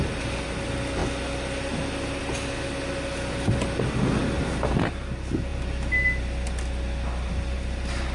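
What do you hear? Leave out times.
2014 Hyundai Santa Fe's 2.4-litre four-cylinder engine idling with a steady hum.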